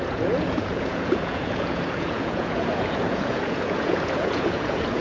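Steady rush of river current flowing past, with faint gurgling.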